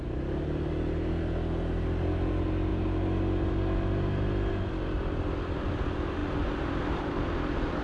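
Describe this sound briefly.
Honda PCX 125 scooter's single-cylinder engine running under way, heard from on board with a steady wind and road rush.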